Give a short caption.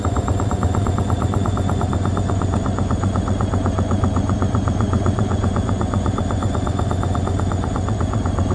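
Indesit IWB washing machine spinning at speed: a steady motor whine over a low hum, with a fast, continuous rattling clatter from the drum and cabinet.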